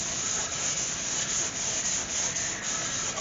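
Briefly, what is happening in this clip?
Cloth rubbing sanding sealer onto an ash bowl on the lathe.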